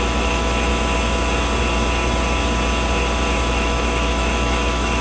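Steady electrical mains hum with a stack of even overtones over a constant hiss, unchanging throughout.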